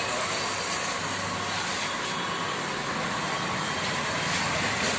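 Steady background noise of road traffic, with a brief sharp click near the end.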